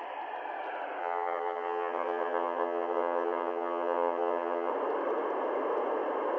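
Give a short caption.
Ham radio receiver hiss through its speaker: steady static with no voice on the channel.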